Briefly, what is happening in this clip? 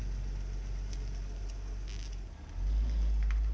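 Hyundai Tiburon engine idling just after a cold start, heard at the exhaust as a deep steady rumble.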